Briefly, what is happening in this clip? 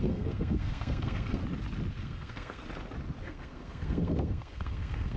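Wind buffeting the camera microphone while a mountain bike rides down a rocky trail, its tyres and frame clattering and rattling over rocks and roots.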